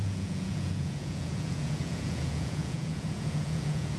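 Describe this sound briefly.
The Cessna 402C's twin turbocharged Continental six-cylinder piston engines and propellers droning steadily inside the cockpit during landing.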